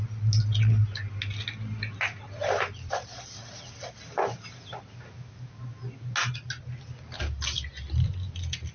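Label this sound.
egg cracking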